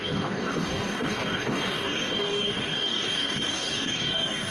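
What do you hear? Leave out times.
Steam train's wheels going away over the rails.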